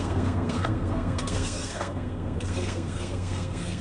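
Metal spatula stirring and scraping through simmering red tomato sauce in a wide iron pan, in repeated strokes, with the sauce sizzling, over a steady low hum.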